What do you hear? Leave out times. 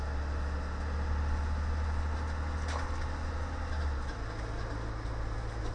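Cab of a 2017 CE school bus on the move.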